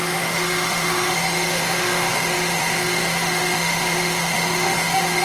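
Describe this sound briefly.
Sherline CNC mill cutting Delrin with an end mill while its fourth-axis rotary table turns.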